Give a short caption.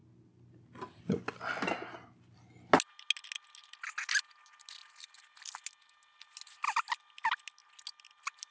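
Scattered small clicks, taps and rustles of hands handling multimeter probes, a fuse and tools on an open amplifier chassis.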